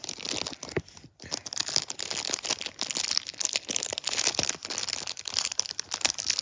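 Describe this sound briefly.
Clear plastic packaging crinkling and crackling as hands work and pull at it to free a small figure.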